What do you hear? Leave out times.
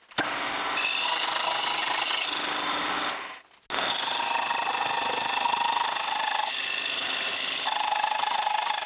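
Slitting saw on a milling machine cutting a slot into a metal part clamped in a vise: a steady cutting whir heard in several takes, broken by short silent edits.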